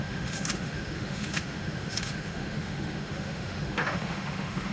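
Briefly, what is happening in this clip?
Pot of doenjang broth with noodles boiling on a gas stove.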